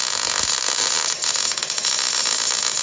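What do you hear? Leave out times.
Wire-feed welder running a long bead, welding a steel strengthening plate to a car's chassis rail.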